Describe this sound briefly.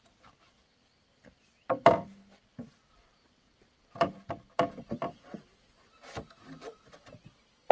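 Wood being worked by hand.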